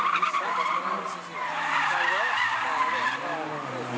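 A drifting car's tyres screeching in a long, wavering squeal as it slides sideways, with the engine running hard under it.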